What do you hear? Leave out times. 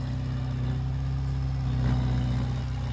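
Diesel engines of a small Komatsu crawler bulldozer and a dump truck working under load.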